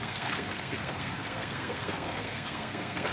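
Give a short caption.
Steady rushing water with splashing as Eurasian otters swim and tumble in a pool.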